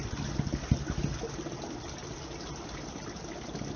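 Spring water being scooped into a plastic bottle: a few soft gurgles and knocks in the first second and a half, then a faint steady trickle of running water.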